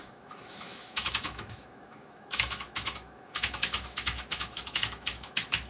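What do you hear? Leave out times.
Fast typing on a Geekstar x Deck Hassium Pro 108 mechanical keyboard with clicky blue switches: runs of rapid key clicks broken by short pauses.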